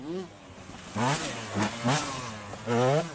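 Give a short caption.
Enduro dirt bike engine revving up and down in repeated bursts as the throttle is opened and shut.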